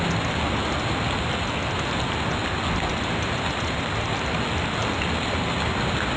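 A steady, even hiss that fills the recording, with a few faint clicks.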